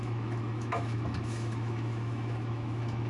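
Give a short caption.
Steady low machine hum.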